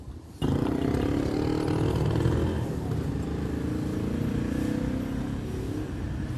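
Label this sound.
vehicle engine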